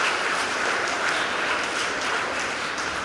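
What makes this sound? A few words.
audience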